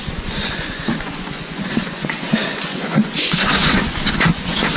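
Footsteps on a hardwood plank floor: irregular thuds at walking pace, with a short rustle about halfway through.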